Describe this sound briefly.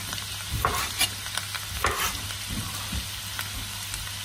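Chef's knife cutting raw chicken breast fillet into cubes on a plastic cutting board, the blade tapping the board at irregular moments.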